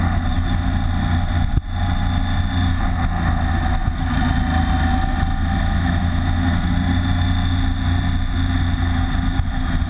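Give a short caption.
BMW K75's three-cylinder engine running steadily under way, picked up by a windshield-mounted camera together with rushing wind. The engine pitch rises and falls through the bends.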